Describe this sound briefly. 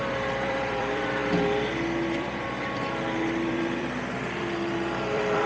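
John Deere 4052R compact tractor's three-cylinder diesel engine working under load as it pushes asphalt millings with a box blade. Its pitch keeps rising and falling as the load changes.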